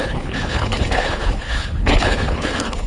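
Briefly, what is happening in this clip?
Mountain bike riding fast down a dirt trail: a steady rush of wind and tyre noise with a deep rumble, and scattered knocks and rattles as the bike goes over bumps.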